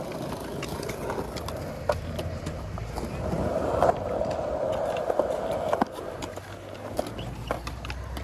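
Skateboard wheels rolling over concrete skatepark ground, with several sharp clacks of the board as a trick is popped and landed.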